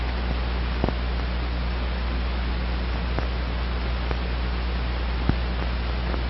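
Steady hiss with a low electrical hum underneath and a few faint scattered clicks: the background noise of an old film soundtrack with nothing else on it.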